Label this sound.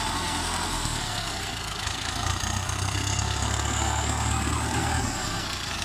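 tractor engine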